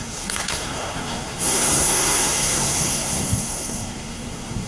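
A couple of small clicks, then a steady hiss for about two and a half seconds that starts suddenly and fades away.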